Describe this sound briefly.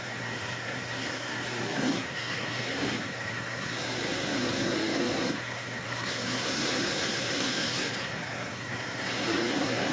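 Wood lathe running with a steady hum while a turning tool cuts into the spinning wooden spoon blank to part it off.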